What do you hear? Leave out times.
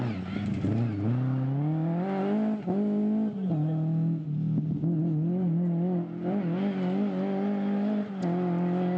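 Lada VFTS rally car's four-cylinder engine revving hard under acceleration, its pitch climbing and dropping sharply at each gear change, in several passes cut together.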